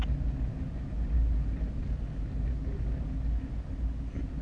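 Airflow buffeting the camera's microphone on a paraglider in flight: a steady low rumble, with a short click just after the start.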